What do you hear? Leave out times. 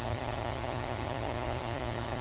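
Caterpillar C12 inline-six diesel engine running steadily at one speed on a test stand.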